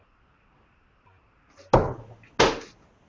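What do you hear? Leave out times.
Steel-tip darts striking a sisal bristle dartboard.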